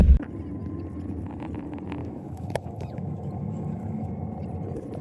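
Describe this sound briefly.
Cable car gondola in motion.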